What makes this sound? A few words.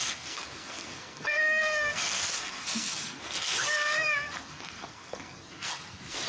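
cat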